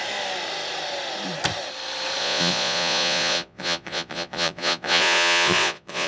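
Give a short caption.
Cordless drill driving a screw up through a shade mounting bracket into the cabinet.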